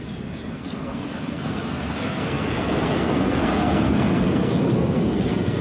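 A field of trotters pulling sulkies passes on a dirt track, with hoofbeats and wheels rumbling together with the mobile starting-gate car pulling away. The rumble swells to its loudest about four seconds in, then begins to fade.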